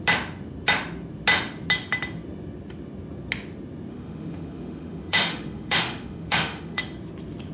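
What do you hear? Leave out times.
Hand hammer striking a red-hot steel bar on an anvil while forging an axe. The blows come in three runs.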